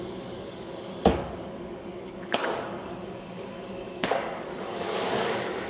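Machinery working: three sharp mechanical clacks about a second apart, the first the loudest, then a hiss that swells and fades over nearly two seconds, over a steady hum.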